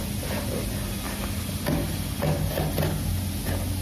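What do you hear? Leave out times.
A paperboard product box being cut open with scissors and handled, its flaps pulled open: irregular clicks, taps and rustles, over a steady low hum.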